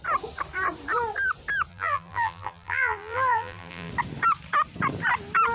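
Newborn puppy whimpering and squeaking: a quick run of short, high cries, several a second, with a brief lull about four seconds in.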